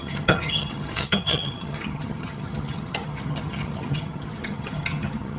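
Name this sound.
cutlery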